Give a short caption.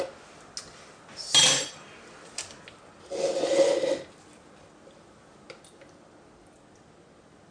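Clinks, knocks and a scrape from soap-making utensils: a stick blender set down in a stainless steel jug and a metal spoon knocking against plastic containers.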